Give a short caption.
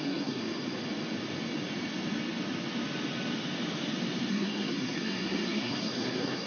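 Virgin Trains Class 390 Pendolino electric train moving past at close range.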